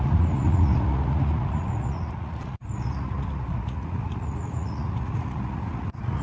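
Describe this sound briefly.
Outdoor background.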